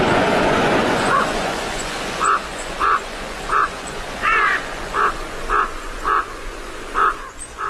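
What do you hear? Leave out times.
A snow avalanche rushing down a slope.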